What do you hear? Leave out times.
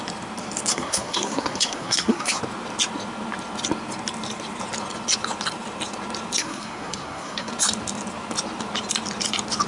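Close-up mouth sounds of someone eating grilled fish by hand: chewing and wet lip smacks, with many short, sharp, irregular clicks and crackles as fingers pull the flesh apart.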